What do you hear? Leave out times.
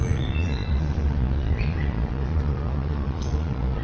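Small birds chirping here and there over a steady low rumble.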